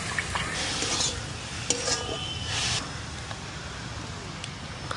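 Greens frying in mustard oil in a wok (kadai), sizzling as a spoon stirs and scrapes through them, with short knocks of metal on metal. Water swishes and pours as broken rice is washed in an aluminium bowl and the wash water is tipped off.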